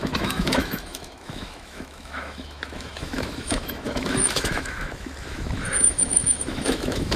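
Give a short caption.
Mountain bike descending a rough, dusty dirt trail: tyres scrubbing over dirt and roots while the bike rattles and clatters with irregular knocks over the bumps, over a steady low rush of wind on the microphone.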